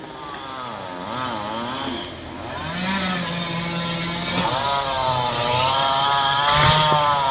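A two-stroke chainsaw running, its engine speed rising and falling, steady for a stretch in the middle; a sharp knock sounds about six and a half seconds in.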